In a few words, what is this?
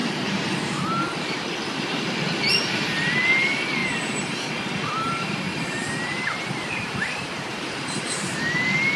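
bird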